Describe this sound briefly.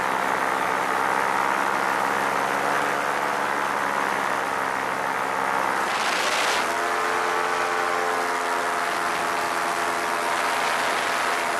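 Paramotor engine and propeller running steadily in flight. The throttle changes.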